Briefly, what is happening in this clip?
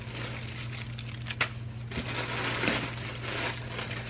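Small plastic bags crinkling and rustling as bagged hair bows are rummaged through and handled, in irregular crackles over a steady low hum.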